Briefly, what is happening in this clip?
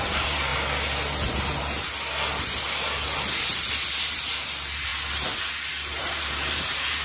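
Dry ice (CO2) blasting gun firing a steady loud hiss of compressed air and dry ice pellets against a truck's undercarriage and suspension, with small surges as the nozzle moves. It is stripping grime to prep the metal for paint and undercoating.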